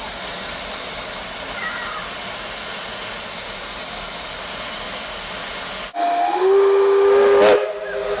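Abt rack steam locomotive venting steam with a steady loud hiss. About six and a half seconds in, a steam whistle sounds a chord of several tones for about a second and a half, then trails off.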